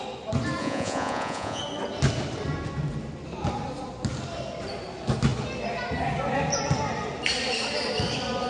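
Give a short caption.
Basketballs bouncing on a hard court floor, in irregular thuds, amid players' voices in a large, echoing covered hall.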